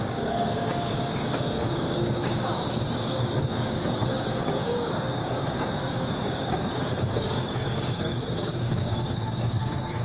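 Safari train running with a steady rumble and rattle. Insects chirp over it: one high chirp repeats about twice a second, and a higher, continuous trill joins about two and a half seconds in.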